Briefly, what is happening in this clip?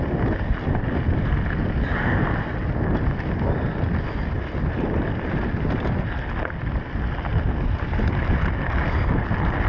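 Mountain bike ridden over a rocky dirt trail: tyres crunching on gravel and the bike rattling with frequent clicks over the bumps, under steady wind buffeting the microphone.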